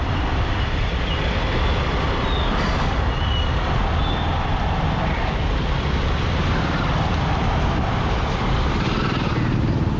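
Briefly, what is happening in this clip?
A motorcycle being ridden through town traffic: steady engine and wind noise.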